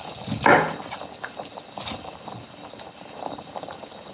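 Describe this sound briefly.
A kitchen knife cutting broccoli on a wooden chopping board: a few sharp knocks spaced out by long quiet gaps.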